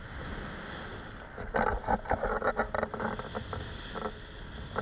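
Skis sliding over snow with a steady hiss. About one and a half seconds in comes a quick run of sharp clatters and knocks, thinning out to a few scattered ones near the end.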